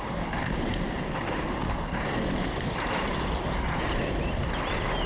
Osmoy-Saint-Valery, France - BINAURAL Skating on the Voie Verte
BINAURAL SOUND (have to listen with headphones!)
Me skating on the "voie verte"...
8 August 2013